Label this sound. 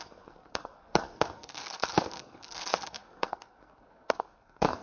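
firework cake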